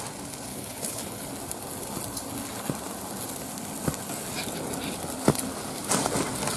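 Small twig fire burning in a metal pot, faint, with a few scattered sharp crackles and pops over a soft hiss.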